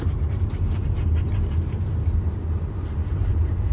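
Steady low rumble of a car's cabin, engine and road noise heard from inside the car, with a short breath of exhaled smoke right at the start.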